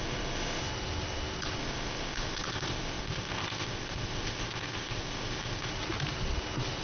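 Typing on a computer keyboard: irregular clusters of key clicks that start about one and a half seconds in, over a steady low background hum.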